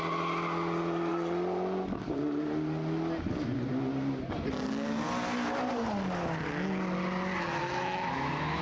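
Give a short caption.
Rally car engine revving hard, its pitch climbing and dropping again and again through gear changes and lifts, with tyres skidding on the stage.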